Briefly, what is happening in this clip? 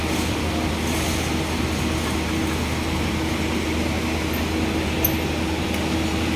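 Street traffic.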